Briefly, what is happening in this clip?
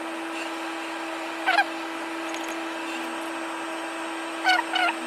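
Bank ATM working through a cash withdrawal.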